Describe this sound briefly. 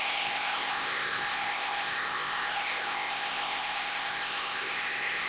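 Handheld pistol-grip electric air tool running steadily on the freshly painted motorcycle panel: a constant motor whine under a rush of blown air.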